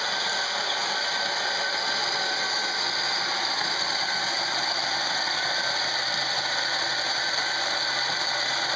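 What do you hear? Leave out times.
Electric coffee grinder grinding coffee beans, running loud and steady at a constant pitch.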